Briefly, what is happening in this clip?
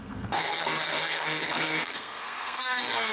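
Light clicks and taps of a small steel part being handled.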